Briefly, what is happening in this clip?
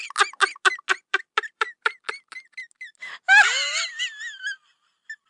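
Several fits of high-pitched laughter and squealing. Two of them break into quick, rhythmic ha-ha pulses that fade away, and short squeals come in between.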